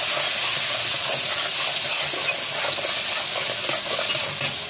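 Chopped onions sizzling in hot oil in a metal karai, stirred with a metal spatula that scrapes and clicks against the pan, with one sharper clink near the end.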